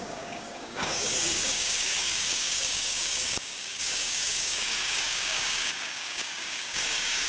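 Steam locomotive venting steam with a loud, steady hiss that starts suddenly about half a second in. The hiss breaks off abruptly twice, briefly near the middle and for about a second near the end.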